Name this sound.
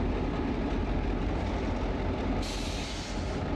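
diesel locomotive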